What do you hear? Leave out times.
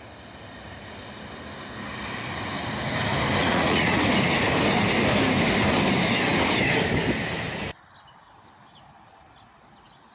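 Two diesel multiple units go by in turn.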